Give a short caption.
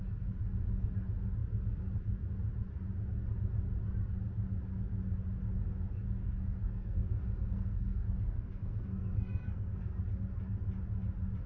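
Steady low rumble and hum of a car ferry's diesel engines, unbroken throughout.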